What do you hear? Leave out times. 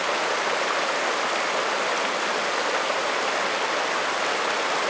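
Chalk Creek, a shallow alpine mountain creek, rushing steadily over rocks and cobbles.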